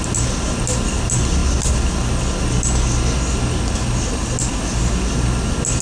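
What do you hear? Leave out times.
Computer mouse clicking as the interface is worked: about fifteen sharp, irregular clicks, over a low steady hum.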